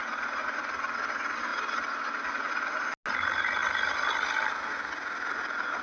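Steady running noise of a vehicle moving fast over asphalt, heard close to the road surface: an even hiss of road and running noise with no clear engine note. It cuts out to silence for an instant about halfway through, then resumes slightly louder.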